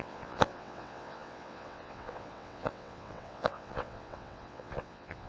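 Footsteps of a person walking a trail: a few scattered, irregular sharp knocks over a steady background rush.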